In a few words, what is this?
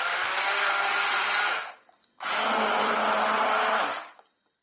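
immersion blender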